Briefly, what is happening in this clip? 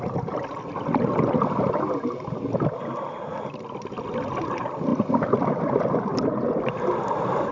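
Scuba diver's regulator exhaust bubbling underwater as the diver breathes out.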